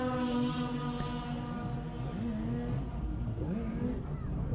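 Racing snowmobiles at full throttle down a drag strip, a high, steady engine note that trails off about two seconds in as the sleds run away down the track.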